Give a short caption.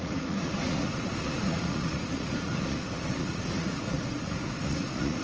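LS3-based 427 cubic inch stroker V8 with a hydraulic roller cam and Holley Sniper fuel injection, running on an engine dyno at a steady idle of about 1,000 rpm.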